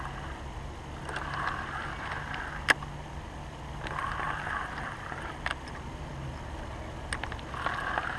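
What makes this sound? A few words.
kayak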